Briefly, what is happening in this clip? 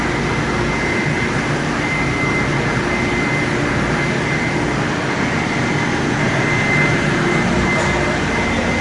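Telehandler's diesel engine running steadily as its boom lifts a pallet load.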